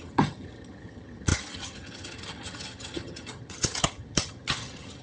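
Several short, sharp clicks and taps, spaced irregularly, with four coming in quick succession a little before the end.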